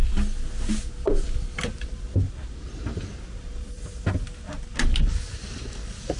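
Irregular knocks, clicks and low thumps from the camera being handled and carried about a small boat. The loudest thumps come just after the start and about five seconds in.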